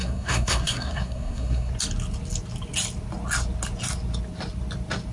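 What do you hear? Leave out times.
A person chewing a mouthful of food close to the microphone.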